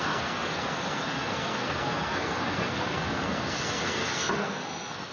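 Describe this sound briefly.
Cursal TROA Ø550 optimizing crosscut saw running with its powered roller feed, boards moving on the rollers through the saw: a loud, continuous clattering machine noise with faint steady high tones.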